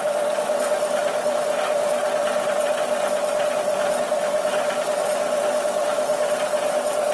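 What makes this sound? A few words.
milling machine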